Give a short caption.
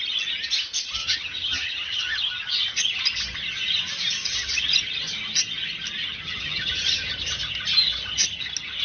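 Budgerigars chattering and warbling without a break, a dense run of quick chirps and squawks. It is the courtship and mating chatter of a budgie pair.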